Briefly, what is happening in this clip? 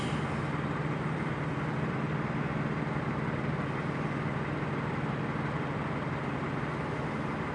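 Semi-truck diesel engine running steadily at low revs.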